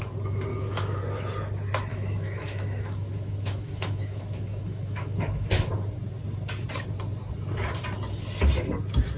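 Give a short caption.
Scattered knocks and taps of hands and a soldering iron working inside a plastic project box while wires are soldered to its SO239 socket.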